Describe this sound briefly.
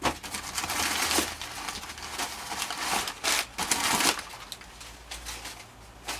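Brown kraft packing paper crumpling and rustling in irregular bursts as it is pulled out of a cardboard shipping box, with cardboard flaps scraping and knocking now and then.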